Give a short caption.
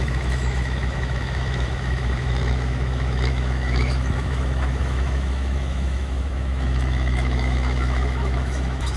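Diesel engines of a small crawler bulldozer and dump trucks running steadily at a low pitch.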